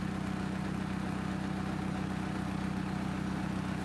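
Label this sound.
chaff cutter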